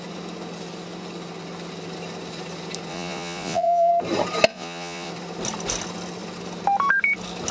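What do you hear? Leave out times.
Police radio tones over a steady low hum.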